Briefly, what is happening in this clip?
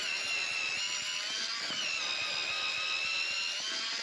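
Power ice auger boring through lake ice, a motor whine whose pitch sags and recovers as it bites.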